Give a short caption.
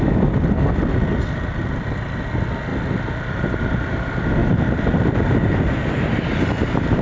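Motorcycle riding along a road: wind rushing over the microphone mixed with the engine and tyre noise, steady with small rises and dips in level.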